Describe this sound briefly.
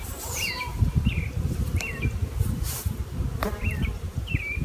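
Honeybees buzzing during a package installation into a top bar hive, with a bird repeating a short chirp several times in the background.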